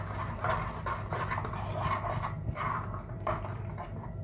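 Metal spoon stirring a wet rice-flour and tomato-juice paste in a bowl: quick, repeated scraping and squelching strokes, with a couple of sharper clicks of spoon on bowl near the end.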